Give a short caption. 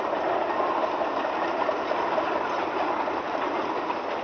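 A long train of narrow-gauge wagons rolling downhill, with a steady rattling clatter of wheels on the rails.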